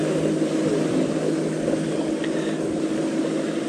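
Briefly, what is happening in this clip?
Motorboat engine running steadily with an even hum, slowly fading as the boat moves away.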